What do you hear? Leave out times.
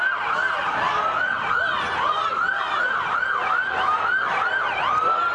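Several police sirens sounding at once in quick yelp cycles, their rising and falling wails overlapping.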